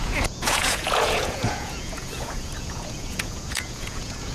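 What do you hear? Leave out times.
Water splashing in short bursts around a stand-up paddleboard and its paddle, with a few sharp single knocks.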